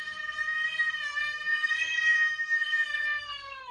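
A cat's long, drawn-out yowl that rises in pitch at the start, holds one steady note for nearly four seconds, then dips slightly and cuts off suddenly.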